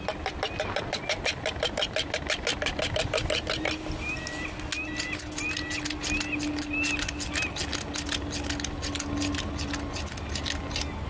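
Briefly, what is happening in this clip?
Coil whisk beating eggs in a camping pot.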